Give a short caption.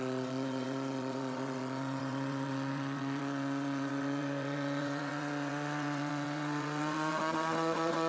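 Portable fire pump's engine run up to full revs.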